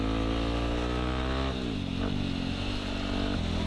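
Yamaha WR155R's single-cylinder four-stroke engine pulling under throttle, its pitch rising slowly, then falling sharply a little under two seconds in and running on steadily at a lower pitch.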